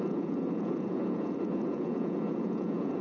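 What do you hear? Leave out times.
Steady cabin drone of an Airbus A320-family jetliner in flight, heard from a window seat over the wing: jet engine and airflow noise, with a faint steady whine above it.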